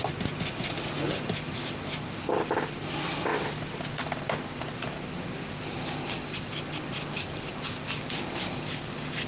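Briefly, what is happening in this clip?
Hands rustling and rubbing paper, with scattered light clicks and taps, over a faint steady hum.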